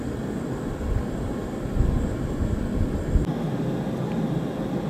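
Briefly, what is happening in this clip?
Wind on the microphone.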